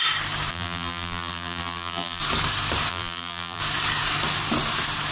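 Chopped onion, pepper and tomato with tomato paste frying in oil in a pot, sizzling steadily while a wooden spoon stirs it. Two sharp knocks about half a second apart at the start.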